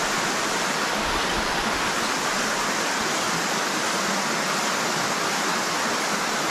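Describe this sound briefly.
Steady rushing of a river's current, an even hiss of flowing water that holds constant with no splashes or clicks standing out.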